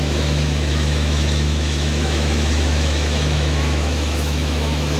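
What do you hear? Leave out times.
Tejas Rajdhani Express train rolling slowly along the platform as it is brought in, with a steady low mechanical drone.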